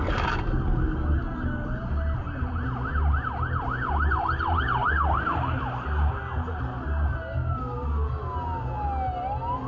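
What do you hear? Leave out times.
Police car siren.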